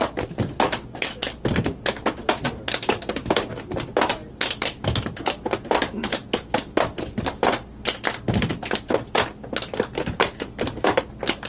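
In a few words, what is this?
pipette tip box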